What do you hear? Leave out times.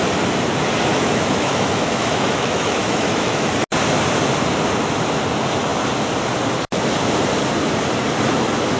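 Ocean waves breaking and washing in, with wind rushing on the microphone.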